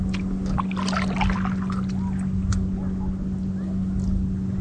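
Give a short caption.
Canoe paddling: irregular splashes and drips of water off the paddle, over a steady low hum.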